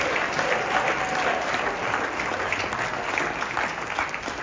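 A congregation applauding, a dense patter of many hands clapping that thins out and fades near the end.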